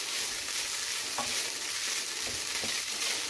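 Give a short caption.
Egg fried rice sizzling steadily in a hot frying pan as it is stirred with a wooden spoon.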